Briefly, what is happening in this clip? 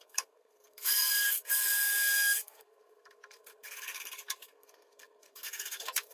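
Scraping strokes on plywood.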